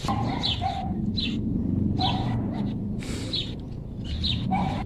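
Small cage birds chirping, short high calls repeated about once a second, over a low steady background hum.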